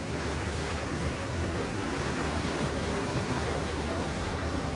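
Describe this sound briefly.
Steady rush of water churning along the hull of a moving boat, mixed with wind buffeting the microphone, with an unbroken low hum underneath.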